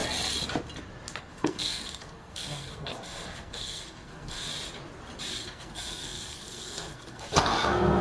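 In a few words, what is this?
bicycle hub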